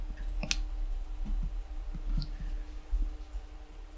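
Small screwdriver tip clicking and scraping against the rubbery case of a GoPro Hero 5 Session while prying at its seam, with handling rumble from the camera being gripped; one sharper click comes about a second in.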